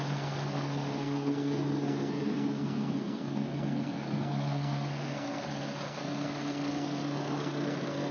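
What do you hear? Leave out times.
Exmark Metro 48 walk-behind commercial mower's engine running steadily at mowing speed, with the blades cutting grass.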